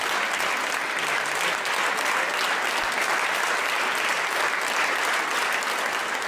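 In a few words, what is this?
applause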